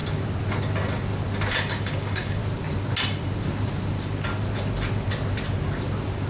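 Scattered light metallic clicks and clinks as the knobs under the tripod head are turned up into the CPC925 telescope's fork-mount base, loudest about two and a half seconds in, over a steady low hum.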